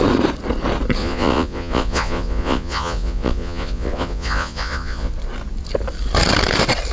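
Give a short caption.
Crunchy biting and chewing of purple frozen foam ice.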